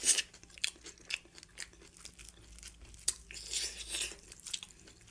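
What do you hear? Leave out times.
Close-miked chewing and crunching of a person eating by hand, with many short sharp mouth clicks and bites over a steady background hum.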